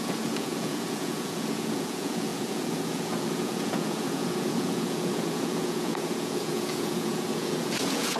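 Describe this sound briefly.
A steady low hum made of several faint tones.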